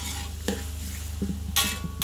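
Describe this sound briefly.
A metal spatula stirs tomato wedges into a sizzling onion-garlic paste frying in oil in a metal wok, with scattered clicks and scrapes against the pan.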